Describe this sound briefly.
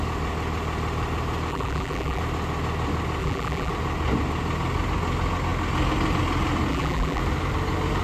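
Ford F800 dump truck's engine idling steadily.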